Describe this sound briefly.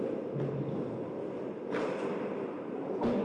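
Ice hockey skating on a rink: skates scraping and carving the ice over steady arena noise.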